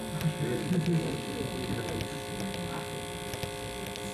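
Small 5 V brushed DC motor running steadily, a continuous electric hum made of several steady tones.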